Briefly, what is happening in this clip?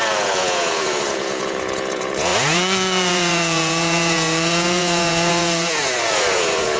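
Two-stroke chainsaw carving into a log. The engine revs up, holds high while cutting and drops back again and again as the throttle is squeezed and released.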